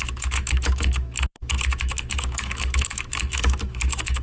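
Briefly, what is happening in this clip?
A rapid string of short mouth pops.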